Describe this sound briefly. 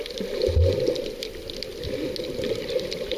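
Muffled underwater water noise: sloshing and gurgling.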